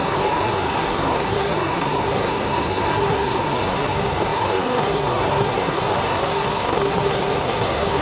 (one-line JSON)
{"title": "stable, air condition - stable, generator", "description": "stafsäter recordings.\nrecorded july, 2008.", "latitude": "58.29", "longitude": "15.67", "altitude": "98", "timezone": "GMT+1"}